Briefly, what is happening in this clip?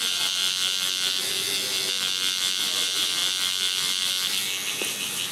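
Electric tattoo machine buzzing steadily as its needle works colour into the skin of a forearm.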